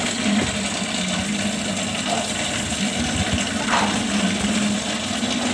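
Home aquarium's filter running: a steady sound of moving water with a low hum underneath.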